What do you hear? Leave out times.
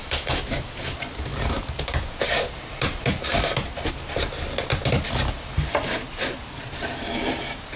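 Plywood panels being pressed and slid into a plywood console frame for a test fit: irregular wooden knocks and taps with scraping and rubbing of wood on wood.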